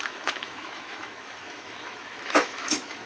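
Steady hiss of a pot of water heating on the stove with eggs in it. A few short clicks and knocks, the loudest two close together about two and a half seconds in, as a bundle of dry spaghetti is put into the pot.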